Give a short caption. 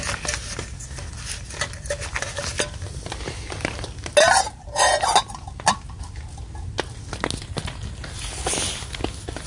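Camping cook kit being unpacked by hand: a stuff sack's fabric rustling.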